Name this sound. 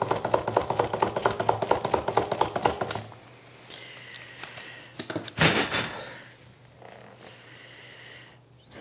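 drill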